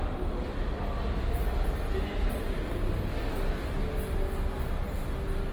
站越站人行地下道, Hsinchu City - Walk in the underground road
Walk in the underground road, Traffic sound, The train runs through